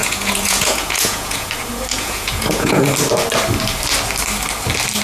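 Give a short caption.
Soft crinkling and scattered light clicks of a small accessory being unwrapped from its white paper wrapping by hand.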